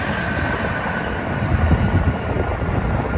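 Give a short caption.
Airbus A320 jet engines heard during the landing rollout: a steady roar with a faint whine that slowly falls in pitch as the airliner slows on the runway.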